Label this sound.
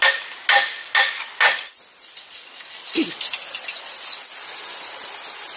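ambience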